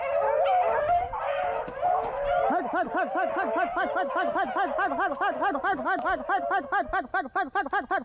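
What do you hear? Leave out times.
A pack of beagles baying together on a swamp rabbit's trail, many voices overlapping.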